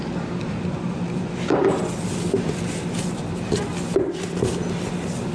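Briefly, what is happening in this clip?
Glutinous rice flour dough being kneaded by hand in a glass mixing bowl.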